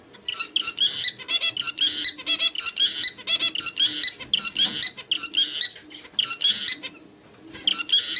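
Male zebra finch singing: a fast string of high chirping notes that starts about half a second in and runs for some six seconds, with a short burst again near the end.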